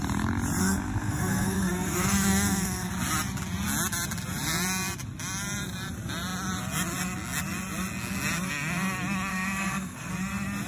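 A pack of small two-stroke junior dirt bikes revving hard as they ride off together. Several engines sound at once, their pitches rising and dropping again and again.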